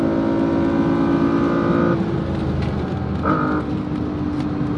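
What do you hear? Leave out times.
BMW E36 M3's straight-six engine under hard acceleration, heard from inside the cabin.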